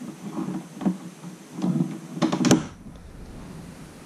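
Plastic snap-together circuit pieces with metal snap studs being handled and set onto a clear plastic base grid: a few sharp clicks and clacks in the first three seconds, the sharpest near the middle.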